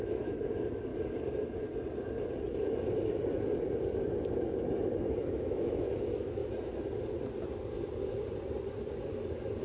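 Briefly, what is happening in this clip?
Homemade used-oil burner stove running on forced air from its electric blower fan: a steady rushing roar of fan and burning flame.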